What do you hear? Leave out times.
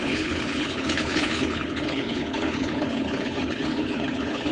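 Brazing torch flame hissing steadily while a copper refrigerant line on an evaporator coil is brazed to seal a leak.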